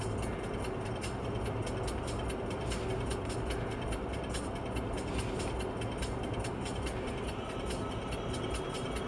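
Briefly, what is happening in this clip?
Steady road and tyre noise heard inside a car's cabin, from new studded winter tyres running on an ice-glazed motorway at about 80–90 km/h, a low, even rumble.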